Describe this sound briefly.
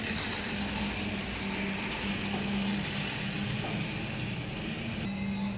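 RailKing Classic toy steam train set running past on its plastic track.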